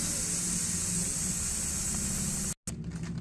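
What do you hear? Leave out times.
Compressed air blasting out of an air blow gun fed by a Ryu RCP-75 electric air compressor, a loud steady hiss.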